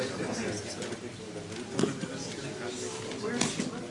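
Indistinct, low conversation of several people, with one sharp click about two seconds in.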